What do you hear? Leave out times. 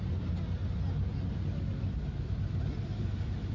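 Car engine and road noise heard from inside the cabin while driving. The engine note slowly rises and falls as the car speeds up and slows.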